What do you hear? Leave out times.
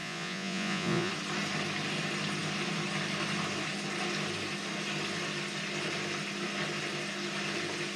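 Hotpoint front-loading washing machine running in its rinse.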